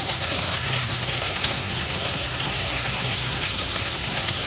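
Steady hiss of running water, fading out in the last half second.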